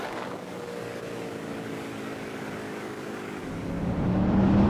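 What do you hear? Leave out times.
High-horsepower street race cars running hard.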